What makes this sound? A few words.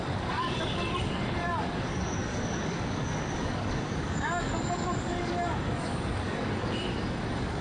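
traffic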